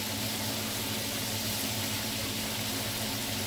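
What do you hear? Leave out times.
Small whole goby fish deep-frying in a pan of oil, a steady even sizzle without popping spatters, since cornstarch has been stirred into the oil.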